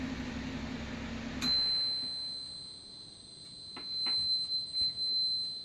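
An electric fan running with a steady hum cuts out with a click about one and a half seconds in, as the fire alarm relay shuts it down on activation. A steady high-pitched alarm buzzer tone from the fire alarm panel starts at the same moment and holds, with a few faint clicks after it.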